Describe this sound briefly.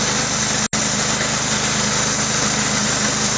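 Portable bandsaw mill cutting a white ash log: the mill's engine running steadily under load while the band blade saws through the wood.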